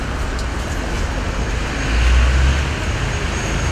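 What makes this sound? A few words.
traffic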